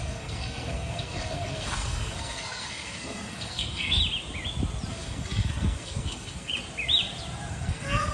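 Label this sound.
rooster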